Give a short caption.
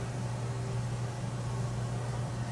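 Steady low machine hum with a fainter higher tone above it, running without change.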